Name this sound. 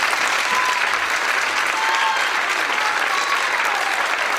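audience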